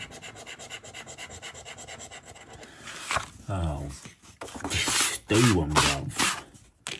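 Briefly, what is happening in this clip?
A coin scratching the scratch-off coating from a paper scratchcard, a fast continuous rasping of short strokes, broken by two brief pauses.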